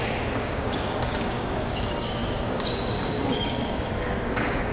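Table tennis ball clicking off paddles and the table, a handful of sharp separate clicks over the steady background noise of a large hall.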